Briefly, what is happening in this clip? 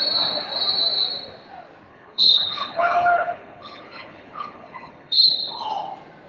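Voices shouting in a large echoing sports hall, with about six short, shrill, steady high-pitched squeals cutting through at intervals.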